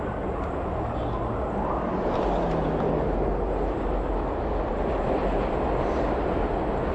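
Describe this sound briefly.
Steady rush of wind buffeting the microphone, with road and tyre noise, while riding a Segway Ninebot Max electric scooter along a city street among traffic.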